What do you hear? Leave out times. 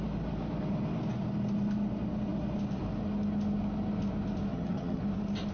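Mercedes-Benz Citaro G articulated city bus with Voith automatic gearbox driving, heard from inside the passenger saloon: a steady diesel engine and drivetrain drone with road noise.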